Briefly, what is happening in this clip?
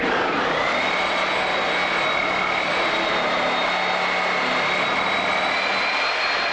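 Reciprocating saw cutting through a wooden two-by ceiling joist.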